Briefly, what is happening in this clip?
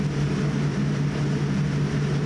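Cabin noise inside a Boeing 787-8 taxiing: a steady low drone from the engines at taxi power and the cabin systems, unchanging throughout.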